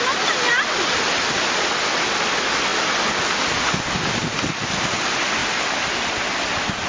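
Steady splashing of water from an outdoor plaza fountain, with a few soft low bumps about halfway through.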